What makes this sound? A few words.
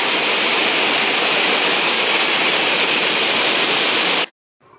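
river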